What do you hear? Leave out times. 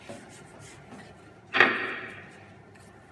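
Wooden rolling pin rolling out a block of puff pastry on a floured stone counter.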